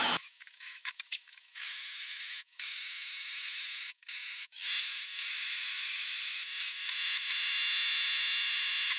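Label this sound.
power tool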